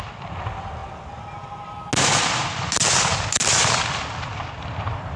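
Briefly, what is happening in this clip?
Aerial firework shells bursting overhead.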